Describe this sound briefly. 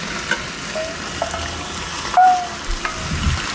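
Rigatoni, ragù and starchy pasta water sizzling in a hot stainless skillet while a wooden spoon stirs and scrapes it, with a few short squeaks and a knock from the spoon on the pan.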